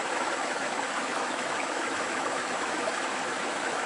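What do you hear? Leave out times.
Mountain river flowing steadily over rocks and small cascades: a continuous, even rush of water.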